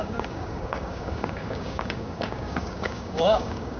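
Footsteps of boots on a paved path, sharp steps about two a second. A short call that rises and falls comes near the end.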